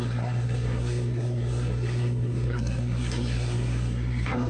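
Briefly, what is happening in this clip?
Steady low drone of a fishing boat's engine, with a few light clicks and knocks from handling fishing tackle.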